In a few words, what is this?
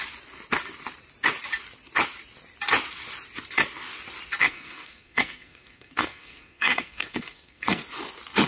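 hoe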